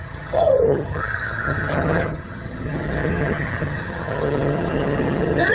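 Wind rushing and buffeting the microphone of a camera on a swinging slingshot ride, a steady low rumble. A rider's short moan falls in pitch about half a second in, and a higher voice cries out around one and a half seconds in.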